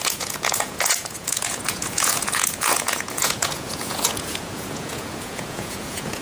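Foil Yu-Gi-Oh! booster pack wrapper crinkling as it is opened by hand and the cards are pulled out. The crinkling stops a little past halfway, leaving only a faint hiss.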